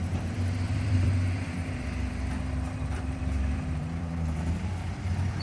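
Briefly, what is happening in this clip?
Heavy diesel engine of earthmoving machinery running, its pitch dipping and rising as the load changes.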